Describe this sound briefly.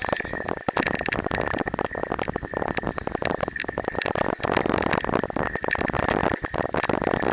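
Mountain bike riding over a rough, muddy forest track, heard from a bike-borne camera: continuous rattling and knocking with rushing noise.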